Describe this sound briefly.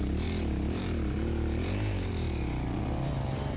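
Enduro motorcycle engine being ridden.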